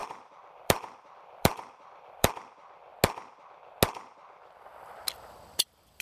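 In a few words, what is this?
pistol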